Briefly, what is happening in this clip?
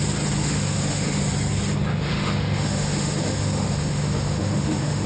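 Steady low hum with a faint hiss, unchanging and with no distinct events.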